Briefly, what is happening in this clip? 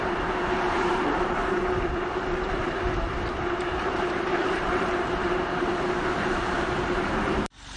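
Lectric XP e-bike's hub motor whining at a steady pitch under a constant rush of wind and tyre noise while riding.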